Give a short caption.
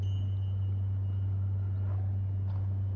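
A steady low hum, the loudest sound throughout, with a few faint clicks over it.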